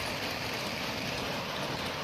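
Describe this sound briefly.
Ridable live-steam miniature locomotive pulling a train of riders' cars along the track, growing louder as it nears and loudest as the locomotive and its cars roll past.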